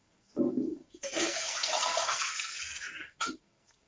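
A short burst about half a second in, then about two seconds of rushing noise that fades away, and a brief knock-like burst near the end, heard faintly through video-call audio.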